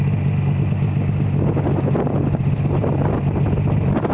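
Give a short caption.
Storm wind buffeting the microphone in a steady low rumble.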